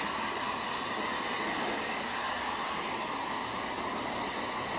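Manitou and Pike's Peak Railway Baldwin compound steam cog locomotive working with its coach: a steady hiss of steam and running noise that does not let up.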